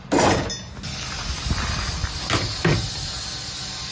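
A dull thump about a quarter second in, fading over most of a second, then two short knocks in quick succession past the middle: hard objects being handled and set down in a workshop.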